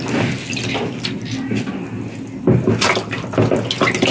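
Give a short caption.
Wet squelching and slapping of raw meat pieces being rubbed and turned by hand in a liquid chermoula marinade in a plastic basin.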